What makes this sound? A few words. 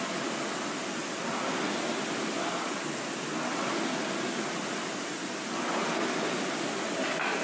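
rowing machine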